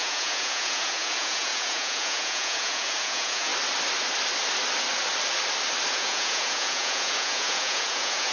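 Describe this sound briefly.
Steady, even hiss of rushing water.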